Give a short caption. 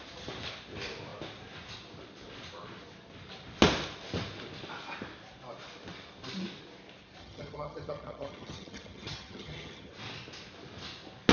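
Boxing punches landing on pads.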